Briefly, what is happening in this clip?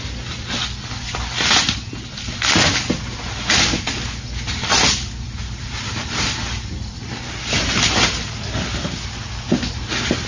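Cardboard and plastic packaging rustling and scraping as boxed metal side steps are unpacked and handled, with several short knocks.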